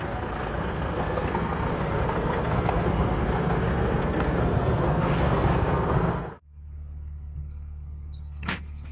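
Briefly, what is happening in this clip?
Scania 94D truck's diesel engine running, growing steadily louder.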